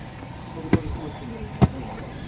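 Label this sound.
footsteps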